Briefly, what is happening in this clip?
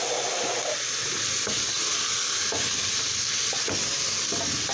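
Seasoned tortoise meat sizzling as it is tipped into hot fried garlic in an aluminium pressure cooker, with repeated clicks and scrapes of a spoon against the plastic tub and the pot.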